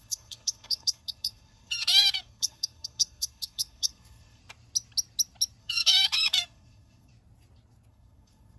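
Male zebra finch singing: runs of short, high chirps, each run ending in a longer, lower, drawn-out note, about two seconds and six seconds in.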